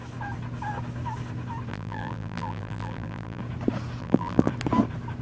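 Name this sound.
puppy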